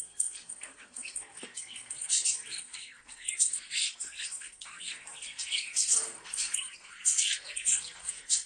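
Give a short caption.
Cockatiels calling in short, scratchy chirps, one after another in an irregular string.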